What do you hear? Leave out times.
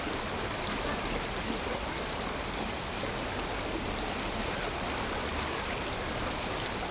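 Steady rush of running water, an even hiss that does not change.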